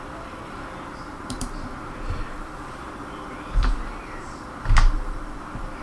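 A few separate keystrokes on a computer keyboard, the loudest about four and a half seconds in, over a faint steady room hum.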